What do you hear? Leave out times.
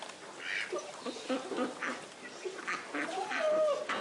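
Farmyard poultry calling: a duck quacking repeatedly among clucking chickens.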